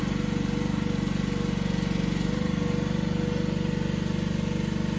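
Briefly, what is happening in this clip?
AGT H15 mini excavator's engine running steadily while the arm and bucket are worked hydraulically, with a steady whine over the engine note.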